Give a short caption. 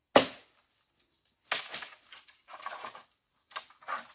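Rustling through dry leaves and undergrowth.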